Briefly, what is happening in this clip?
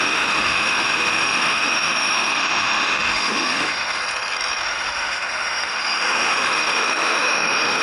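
Precision Matthews 1127 metal lathe running under power while the tool takes a turning pass along the bar: a steady cutting hiss with a constant high whine.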